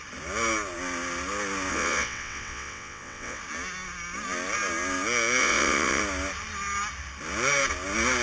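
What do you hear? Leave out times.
Motocross dirt bike engine revving hard and backing off over and over, its pitch repeatedly climbing through the gears and dropping for the corners, heard from the bike itself, with scattered knocks.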